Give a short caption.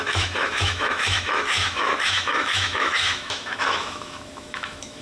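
Chef's knife dicing Spam and onion on a plastic cutting board: runs of quick chopping strokes against the board, with short pauses between runs.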